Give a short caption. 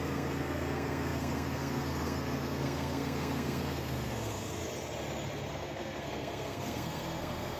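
Shantui SD16 crawler bulldozer's diesel engine running under load as it pushes brush and earth.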